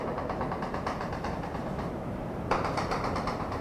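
Chalk on a chalkboard drawing a dashed circle: a quick run of short scratchy taps, louder for a stretch about two-thirds of the way through.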